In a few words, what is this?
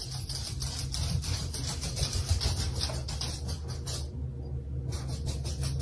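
dog claws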